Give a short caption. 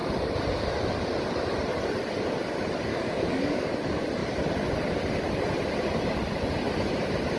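Surf breaking and washing up a sandy beach: a loud, steady rush of waves.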